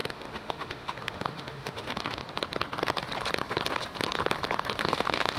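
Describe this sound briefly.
Steady rain falling, heard as a dense, even crackle of many drop hits that does not let up.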